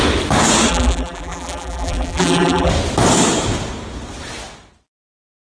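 Four sharp slaps of strikes landing on a handheld focus pad, the first a kick, coming in two quick pairs, each echoing in a large hall.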